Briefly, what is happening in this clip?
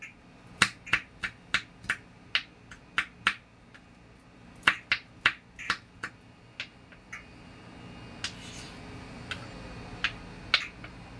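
Kitchen knife chopping garlic on a bamboo cutting board.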